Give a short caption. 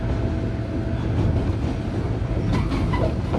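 Interior running sound in the motor car of a JR 103 series 1500 subseries electric train at speed. A steady traction-motor and gear whine sits over the wheels' rumble and clicks from the rail joints.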